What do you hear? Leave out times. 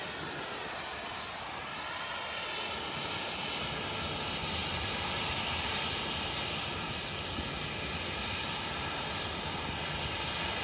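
Boeing 737 airliner's jet engines running at low taxi thrust while it rolls slowly on the runway: a steady whine with several tones over a rumble.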